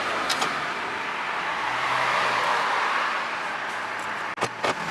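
Sharp clicks of metal exhaust parts being handled at the turbo flange: a light one about half a second in and two close together near the end. Under them runs a steady rushing noise that swells in the middle and fades again.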